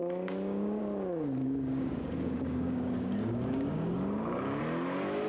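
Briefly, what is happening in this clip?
Performance cars pulling away hard one after another.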